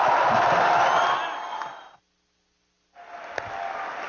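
Audience applause, an even clatter that fades out about halfway through into a moment of dead silence; faint room noise then returns with a single knock.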